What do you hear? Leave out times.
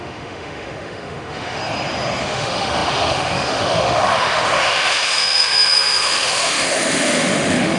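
Twin turbofan engines of a Cessna Citation CJ2 business jet.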